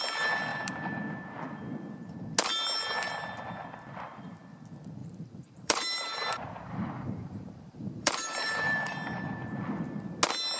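Five pistol shots a few seconds apart, each followed by a clanging metallic ring of a steel target being hit, fading within about a second.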